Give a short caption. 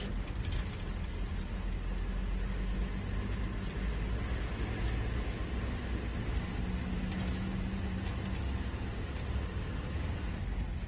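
Bus engine running with steady road rumble as the bus travels.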